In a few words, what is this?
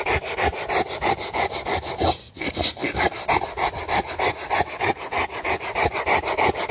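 dog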